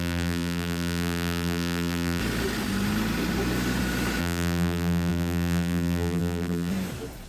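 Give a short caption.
Land Rover Discovery 2's engine revving under load as the 4x4 crawls through a rocky rut, its pitch wavering and climbing.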